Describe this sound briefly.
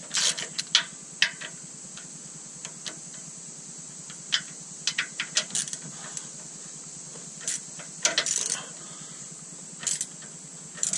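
Hand socket ratchet clicking in quick runs of short strokes as bolts on the truck's sway bar and steering linkage are worked loose.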